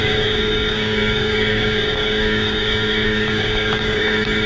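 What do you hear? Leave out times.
Johnson Seahorse 15 hp outboard motor running at a steady, unchanging speed, pushing a small inflatable boat along, with water and wind noise under it.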